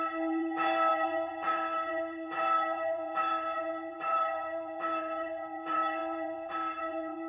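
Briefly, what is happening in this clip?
A bronze church bell swinging in its tower.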